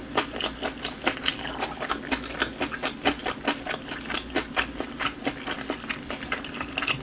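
A person chewing a mouthful of food with mouth closed, close to the microphone: a steady run of small crunches and clicks, several a second.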